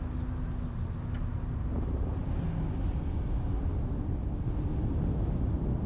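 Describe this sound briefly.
Road vehicle driving.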